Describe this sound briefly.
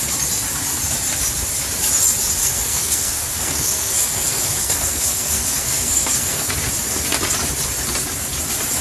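Dense, steady high-pitched hissing chatter of a large bat colony swarming in a rock-crevice cave, with a low rumble underneath.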